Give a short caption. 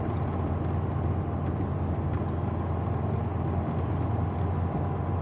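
Steady engine drone and road noise heard from inside a moving vehicle, deep and constant.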